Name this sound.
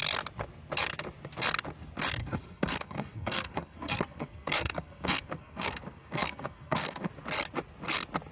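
ratchet wrench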